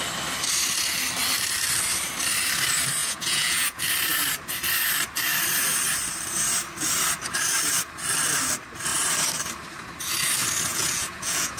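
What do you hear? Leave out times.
A flat scraper cutting a pale wooden vessel spinning on a wood lathe: a hissing scrape as shavings fly off.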